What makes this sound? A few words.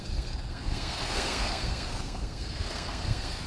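wind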